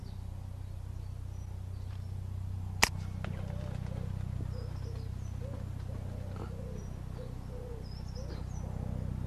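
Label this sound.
air rifle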